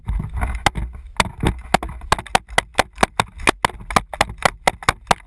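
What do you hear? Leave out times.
Hockey stick blade tapping a ball back and forth in quick stickhandling.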